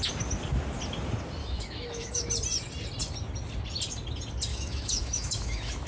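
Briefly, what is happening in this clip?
Mixed aviary birds, finches and softbills, chirping and calling.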